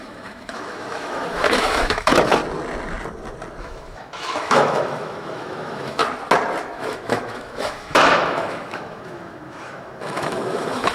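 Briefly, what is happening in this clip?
Skateboard wheels rolling on rough concrete, broken by sharp cracks of the tail popping and the board landing, repeated across several tries.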